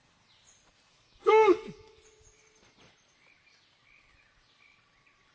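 An Asian elephant tusker gives one short, loud trumpet about a second in, its pitch arching up and then falling away. Birds chirp faintly around it.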